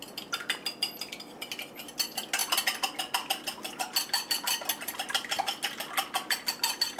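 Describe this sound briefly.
A metal whisk beating eggs in a ceramic bowl.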